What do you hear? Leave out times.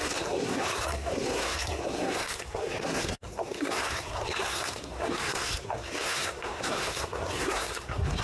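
Shallow seawater sloshing and splashing around bare feet wading over sand, in quick irregular splashes.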